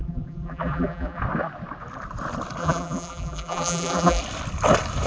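Small waves gurgling and slapping against a camera held at the sea's surface, with a louder splash from a swimmer about four seconds in.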